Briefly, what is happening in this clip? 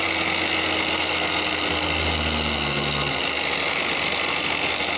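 Handheld angle grinder running with its disc worked along a thin steel sword blade.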